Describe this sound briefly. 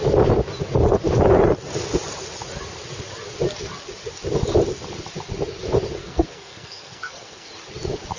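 Wind gusting on the microphone: irregular rumbling buffets.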